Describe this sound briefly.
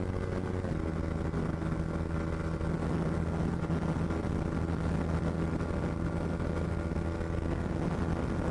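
Yamaha R15's single-cylinder engine running hard at high, steady revs on the highway, with wind and road rush.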